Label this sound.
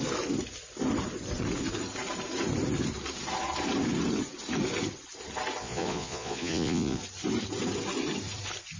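water spray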